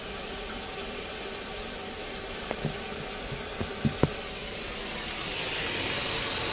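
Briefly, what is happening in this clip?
Tap water running steadily over chwinamul (aster greens) being rinsed in a kitchen sink.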